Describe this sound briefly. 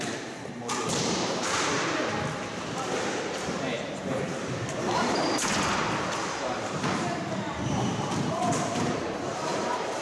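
Squash ball being struck back and forth in a rally: repeated sharp hits of racket, walls and floor, echoing in the court, with people talking in the background.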